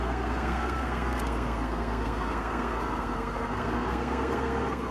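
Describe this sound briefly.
Radio-controlled tracked dump trucks running.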